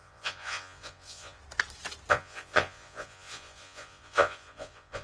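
A handmade paper junk journal being handled: a series of separate sharp taps and knocks, about seven in all, as the pages are moved and the book is closed and pressed down.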